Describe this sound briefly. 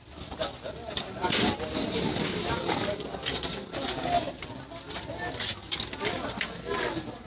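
Scattered sharp knocks, about a dozen at irregular intervals, from men rigging the speaker rack on top of a sound-system truck, over low crowd chatter.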